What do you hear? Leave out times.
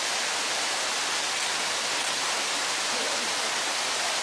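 Steady, even hiss of outdoor background noise.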